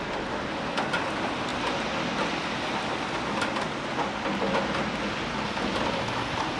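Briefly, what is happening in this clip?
Rain falling steadily in a thunderstorm.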